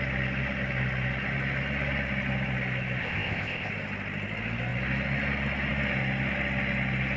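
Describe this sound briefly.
Four-wheel farm tractor engine running steadily while it tills a wet, muddy field.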